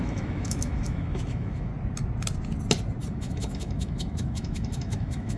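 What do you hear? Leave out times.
Small, irregular metallic clicks and ticks of a precision screwdriver working the screws and of parts being handled as a folding knife's handle scales are screwed back on.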